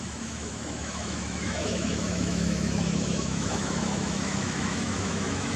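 Steady low engine hum over background noise, slowly growing louder.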